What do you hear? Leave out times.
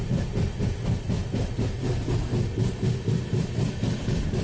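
Passenger train coach running at speed, heard from its open doorway: wheels clattering on the track in quick, uneven strikes over a steady low rumble.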